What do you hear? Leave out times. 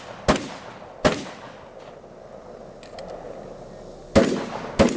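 A long gun firing during a 3-gun stage.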